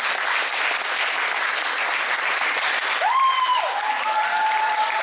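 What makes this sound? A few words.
audience applause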